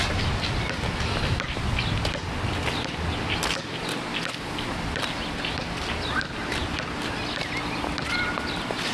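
Footsteps on a concrete sidewalk: a sharp click at each step, evenly paced at about one and a half steps a second.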